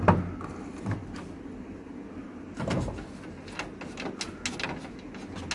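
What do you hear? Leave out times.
Scattered plastic clicks and knocks from parts being handled inside the open front of a Sharp AR-6023N copier.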